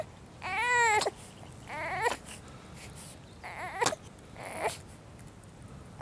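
A baby crying in a string of short wails, each under a second long, the loudest about half a second in.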